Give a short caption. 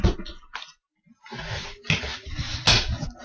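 A cardboard shipping box being torn open by hand: packing tape and cardboard ripped in a series of irregular rips, cracks and knocks.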